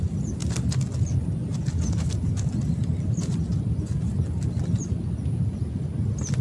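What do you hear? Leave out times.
Open-air ambience: a steady low rumble, with small birds chirping in short high notes again and again and a few faint clicks.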